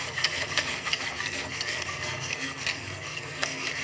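Wire whisk beating custard in a steel pot: a steady swishing and scraping, dotted with many small clicks of the wires against the metal.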